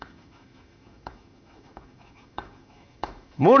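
Chalk on a blackboard while writing: a handful of short, faint taps and scratches, irregularly spaced.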